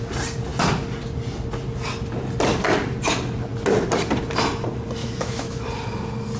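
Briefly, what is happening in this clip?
Karate form performed barehanded: sharp slaps and smacks of hands striking hands and body, irregular and sometimes in quick clusters, over a steady electrical hum.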